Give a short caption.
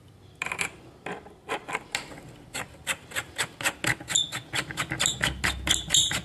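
White plastic lightsaber blade being twisted into its metal hilt by hand.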